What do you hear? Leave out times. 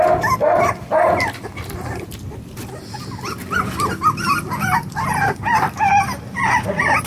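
A litter of four-week-old American bully puppies whining and yipping: short high-pitched cries, many in quick succession, in bursts with brief pauses.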